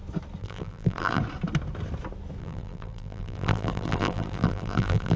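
Cables and plastic plugs being handled and fitted by hand: scattered clicks and knocks, the sharpest about five seconds in, over a steady low hum.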